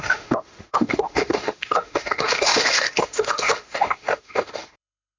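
Foil-wrapped trading card packs crinkling and a cardboard hobby box rustling as the packs are handled and lifted out, a quick run of irregular crackles that stops about a second before the end.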